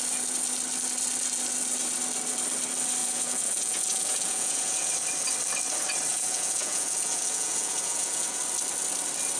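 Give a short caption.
Steady machine noise of an automatic pipe welding station at work: an even hiss with a hum.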